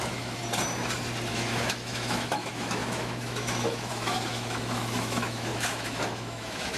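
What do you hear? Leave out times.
Plasser & Theurer track renewal machine at work: its diesel engine hums steadily under a constant irregular clatter of knocks and crunches as old sleepers are lifted out and new concrete sleepers and rails are laid into the ballast.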